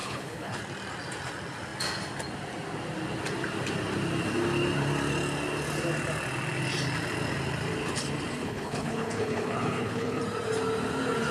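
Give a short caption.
Steady motor-like rumble and hum, with a few light clicks and knocks.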